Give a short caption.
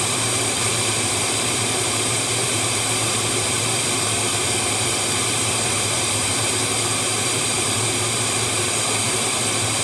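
Submerged arc welding rig running, with its flux recovery vacuum drawing up the loose flux behind the weld: a steady whine and hiss over a low hum.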